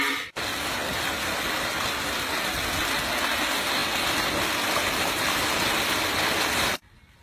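Steady rush of running water, starting abruptly about half a second in and cutting off suddenly near the end.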